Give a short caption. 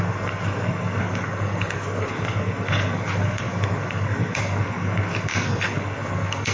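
Plastic case of a Hioki clamp meter being handled and pried apart with a thin tool.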